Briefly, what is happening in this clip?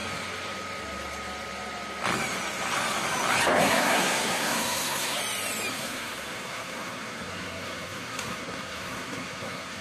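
Cordless drill running in several short bursts, driving self-drilling screws into a steel gate.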